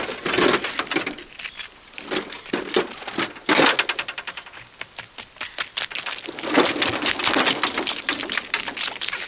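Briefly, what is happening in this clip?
Small aluminium boat being slid out of a pickup bed over the tailgate and rolled across gravel on a stern wheel: several sharp knocks of the hull, spread out, between stretches of scraping and gravel crunching.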